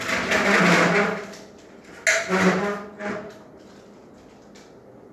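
Aluminium stepladder being moved and set up: a scraping clatter, then a sharp metal clank a little over two seconds in, with short ringing after it.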